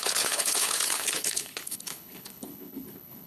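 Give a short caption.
Foil blind-bag wrapper crinkling and crackling as hands tear it open, in long loud spells with short lulls between them.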